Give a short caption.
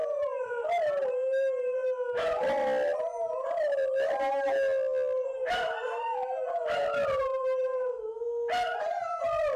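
Dogs howling in long, wavering, overlapping howls that go on almost without a break.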